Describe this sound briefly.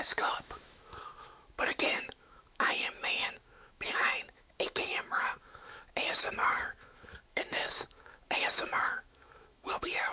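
A man whispering close to the microphone, in short phrases with brief pauses.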